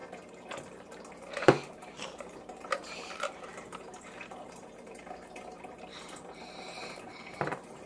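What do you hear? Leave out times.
Hard plastic dinosaur toy being handled on a plastic high-chair tray: irregular small clicks and taps.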